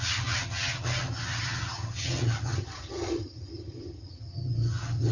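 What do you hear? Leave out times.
A cloth duster is rubbed back and forth across a chalkboard, wiping off chalk writing.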